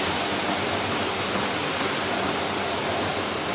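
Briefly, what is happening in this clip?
Five-head CNC thin glass cutting machine running, a steady hiss throughout.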